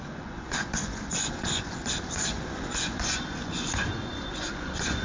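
A quick, irregular run of sharp smacks from gloved punches and kicks landing on a hanging heavy bag, starting about a second in and spacing out near the end.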